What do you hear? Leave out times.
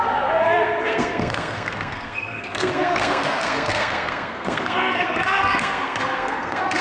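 Ball hockey played on a gym's hardwood floor: sharp clacks of sticks and the ball hitting the floor and walls, echoing in the large hall. Voices and shouts from the players and bench run through it.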